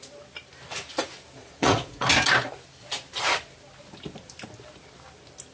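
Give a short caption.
Wooden spatula and spoon scraping and knocking against a ring mold as thick natilla is spread and smoothed.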